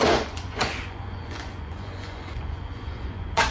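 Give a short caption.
Hard plastic clicks and clatter as the tube, handle and floor head of a Miele HX1 stick vacuum are unlatched and set down on a wooden floor.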